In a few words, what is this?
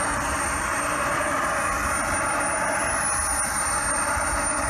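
model jet turbine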